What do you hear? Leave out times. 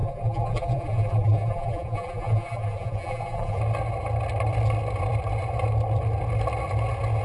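Steady wind and road noise from a road bike climbing a rough gravelly road.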